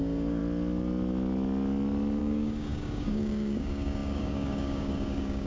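Yamaha R1 sportbike's inline-four engine running under way, its note rising steadily for about three seconds as the bike accelerates, then levelling off with a brief drop in pitch about three and a half seconds in before picking up again. Wind and road rush under the engine.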